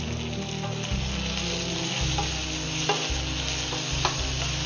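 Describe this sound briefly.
Chopped tomato, onion and dried red chillies sizzling in oil in a stainless steel frying pan, stirred with a spatula that clicks against the pan now and then.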